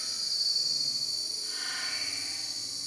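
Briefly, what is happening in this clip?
Steady, shrill chorus of night insects.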